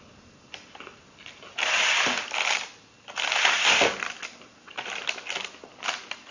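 Close-miked bite into a crunchy veggie burger: two loud crackly crunches, about one and a half and three seconds in, followed by softer crackling chews.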